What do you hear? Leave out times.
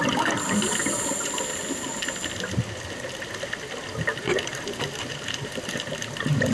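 Scuba diver breathing through a regulator underwater.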